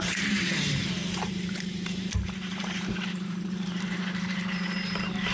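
Electric trolling motor on a bass boat humming steadily at one pitch, with a single sharp click about two seconds in.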